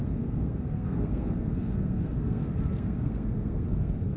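Steady cabin rumble of a Boeing 737-400 on its landing approach: jet engine and airflow noise heard from a seat over the wing, with the flaps extended. A few faint high clicks about two seconds in.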